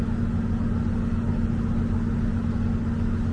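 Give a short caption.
Ferry's engines running steadily, heard on board as a constant low hum with no change in pitch or level.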